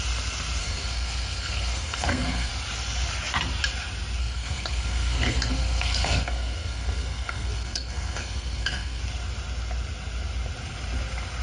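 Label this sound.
frying pan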